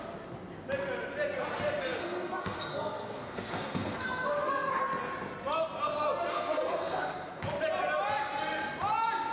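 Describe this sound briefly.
Sounds of a basketball game in a sports hall: the ball bouncing on the court, with voices of players and spectators calling out over one another and a few sharp knocks in between.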